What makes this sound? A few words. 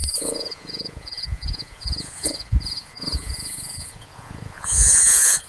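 cricket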